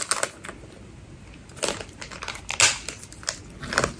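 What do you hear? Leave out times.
Plastic jewelry packaging crinkling and rustling in short fits as it is worked open with some difficulty.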